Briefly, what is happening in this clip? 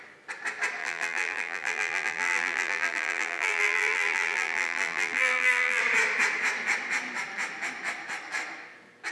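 Hand-held duck call blown in a competition live-duck routine imitating a mallard hen: long runs of fast quacks, in about five sequences with brief breaks between them.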